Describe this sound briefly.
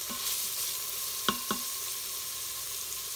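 Garlic, bell pepper and spices sizzling in hot oil in a stainless steel pot, stirred with a wooden spatula that scrapes and clicks against the pot.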